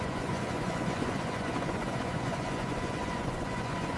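Helicopter turbine engines running at ground idle during an engine run-up: a steady roar with a constant high whine, cutting in abruptly at the start.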